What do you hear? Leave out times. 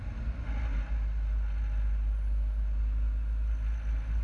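Car driving along a road: a steady, loud low rumble of engine and road noise.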